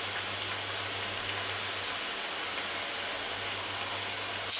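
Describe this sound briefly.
Spinach-and-dal vadas deep-frying in hot oil in a steel pan, a steady sizzle.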